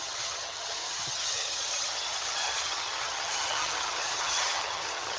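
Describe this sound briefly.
Steady rushing engine noise from outdoor traffic, slowly growing louder.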